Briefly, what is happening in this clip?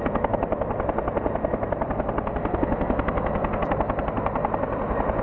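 Bell 212 helicopter hovering overhead on a long line, its two-bladed main rotor beating steadily over the turbine noise.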